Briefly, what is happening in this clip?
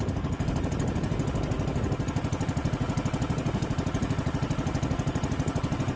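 Small engine of a motorized outrigger fishing boat running steadily under way, a rapid, even chugging pulse.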